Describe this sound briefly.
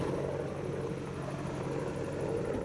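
AH-64 Apache attack helicopter flying overhead on approach: its rotors and twin turboshaft engines give a pulsing rotor beat over a steady hum.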